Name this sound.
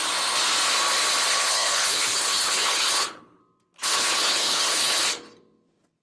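impact wrench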